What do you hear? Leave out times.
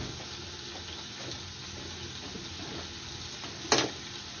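Pieces of chicken sizzling steadily in oil in a frying pan.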